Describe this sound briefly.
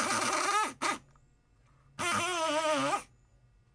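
Wendt electric lock pick gun buzzing in short bursts as its pick is driven into the pumpkin to carve it.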